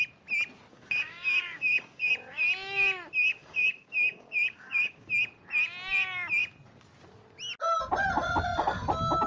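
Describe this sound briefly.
Ducklings peeping rapidly and steadily, with a few longer rising-and-falling calls among them.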